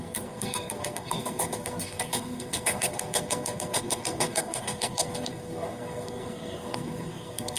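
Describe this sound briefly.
An egg being cracked by hand over a glass bowl.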